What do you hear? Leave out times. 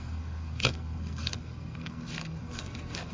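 Fillet knife working a bluegill fillet down along the rib cage toward the belly.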